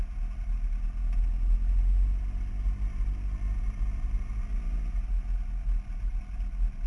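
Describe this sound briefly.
Sportbike engine running at low revs while rolling slowly.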